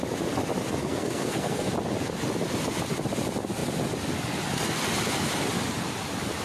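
Sea surf breaking and washing up the sand, with wind buffeting the microphone, loud and steady.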